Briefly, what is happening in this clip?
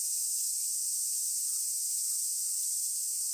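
Summer cicada chorus: a loud, steady, high-pitched hiss that never lets up, with faint voices underneath.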